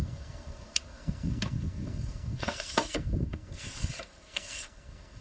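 Glass panes of a Land Rover Defender sliding window being slid along the frame's channels: two light clicks, then four short scraping rubs about halfway through. The slide test shows the new screws sit low enough that the panes no longer catch on them.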